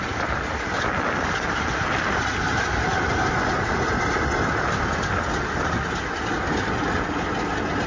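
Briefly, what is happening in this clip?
Passenger trains passing through a station at speed. First comes the steady rumble and rail noise of passing Pullman coaches.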